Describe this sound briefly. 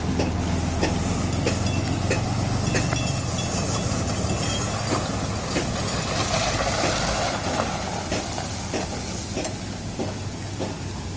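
A truck engine running as an old long-nose truck tows a tanker semi-trailer slowly past.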